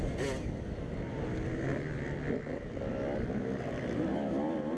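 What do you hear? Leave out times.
Dirt bike engine revving up and down over and over as the rider works the throttle and gears over rough ground, heard up close from a camera on the bike.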